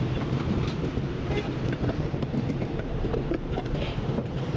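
Steady low mechanical hum over a noisy background, with a few faint clicks as the engine's cylinder head is handled.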